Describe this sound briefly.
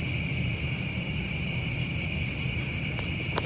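Night insects, crickets among them, chirring in a steady, faint, high-pitched chorus.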